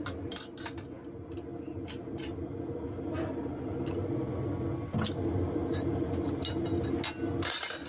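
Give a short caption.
Hydraulic guillotine shear's pump motor running with a steady hum, over a series of sharp metal clanks as iron sheet strips are cut and handled.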